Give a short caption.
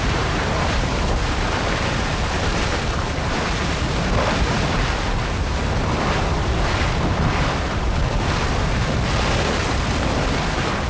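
Nyiragongo's lava lake churning: a loud, steady rushing noise that swells now and then.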